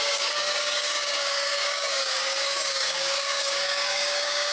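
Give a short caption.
Angle grinder running steadily with a constant whine as its disc grinds a steel knife blade, with a rasping hiss of metal being ground.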